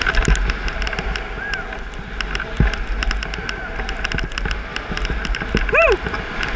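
Skis running through deep powder snow with a steady rush and small clicks, broken by three heavy thumps as the skier drops over bumps. About five and a half seconds in there is a brief rising-and-falling pitched squeal.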